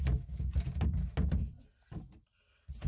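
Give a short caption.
Irregular dull bumps and knocks, heavy in the low range with a few sharper knocks, as a stringer is handled and fitted into the boat hull.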